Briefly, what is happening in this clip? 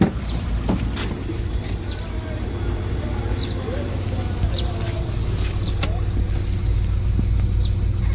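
Volkswagen Polo Vivo 1.4 engine idling, a steady low hum, under many sharp clicks and knocks.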